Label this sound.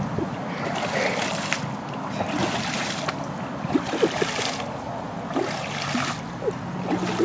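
water splashing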